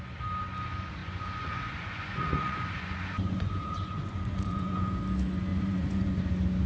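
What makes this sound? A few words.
reversing alarm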